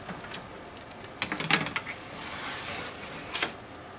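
Countertop oven being loaded: clicks and clatter as the oven's tray and parchment paper are handled, a cluster about one and a half seconds in, a soft sliding sound after it, and a sharp click near the end.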